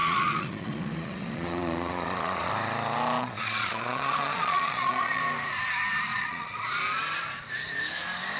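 Rear-wheel-drive turbo Subaru Forester drifting: the tyres squeal in long stretches with a few short breaks, while the flat-four engine's revs rise and fall.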